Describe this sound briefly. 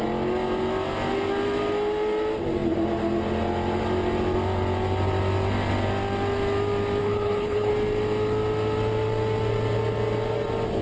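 Race car engine heard from inside the cabin, rising in pitch under hard acceleration and dropping sharply at several upshifts.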